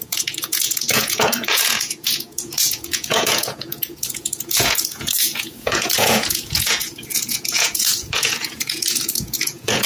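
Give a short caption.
Paper wrappers of Canel's chewing gum pieces being torn open and crinkled by hand, in irregular bursts, with small clicks of gum tablets being set down on a wooden table.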